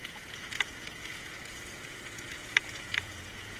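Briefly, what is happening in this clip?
Underwater ambience heard through a GoPro's waterproof housing.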